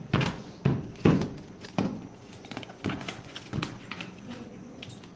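Plastic cling film crinkling as it is stretched over a plate and pressed down by hand: sharp crackles about every half second at first, then softer and sparser.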